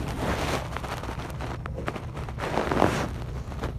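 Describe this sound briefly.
A person snoring in sleep.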